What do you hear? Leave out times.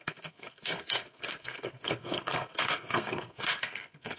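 Makeup products and their plastic cases being handled and picked up.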